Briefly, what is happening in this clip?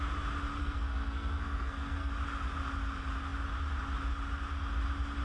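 Sport bike inline-four engine running at highway speed under heavy wind rumble on the bike-mounted camera microphone.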